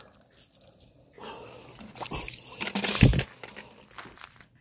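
Footsteps in flip-flops crunching and squelching over wet sand and broken shell on a tidal flat, with a heavier bump a little after three seconds.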